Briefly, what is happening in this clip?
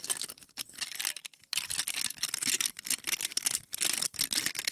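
LEGO bricks clicking and rattling: rapid, irregular plastic clicks with a few short pauses.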